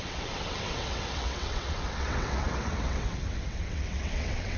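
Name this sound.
waves, frying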